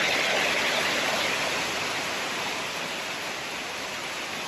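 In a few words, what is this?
rain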